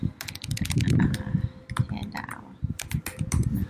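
Typing on a computer keyboard: a quick run of keystrokes in the first second, then scattered key clicks, as a method name is typed into a code editor.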